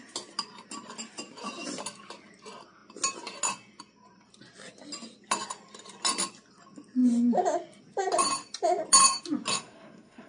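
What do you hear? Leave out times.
Metal spoons clinking and scraping against ceramic soup bowls during a meal, in short irregular knocks.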